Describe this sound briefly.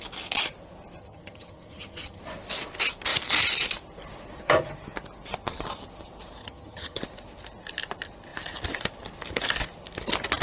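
A paper envelope being slit open with a puukko knife and torn, with rustling and crinkling in several short bursts.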